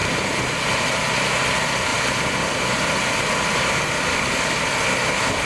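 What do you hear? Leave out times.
Cook's board edger running steadily, its engine and spinning split strobe saw blades making a constant din.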